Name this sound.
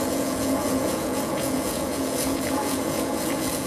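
reed drone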